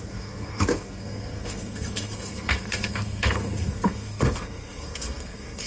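Several separate sharp knocks and clunks of flat slabs and stones being lifted and set down in a drained pond, over a steady low hum.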